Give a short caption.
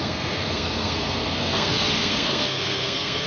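Airbus A350-900's Rolls-Royce Trent XWB jet engines running at idle as the airliner taxis in: a steady, loud whine and rush.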